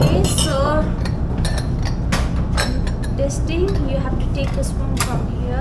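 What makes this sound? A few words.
teacups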